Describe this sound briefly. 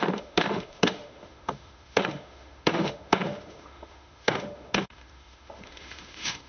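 Cleaver chopping on a wooden chopping board: irregular sharp chops, some single and some in quick runs, cutting lemongrass stalks and a fibrous root.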